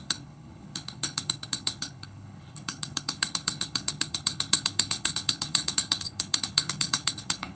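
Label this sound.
palette knife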